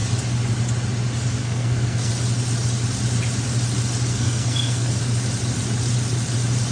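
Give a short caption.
Oxtail in tomato paste sizzling and crackling in a hot pan.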